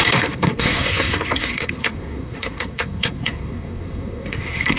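Corrugated plastic wire loom rattling and clicking as it is pulled off its coil and handled: a burst of loud plastic clatter at the start, then scattered light clicks.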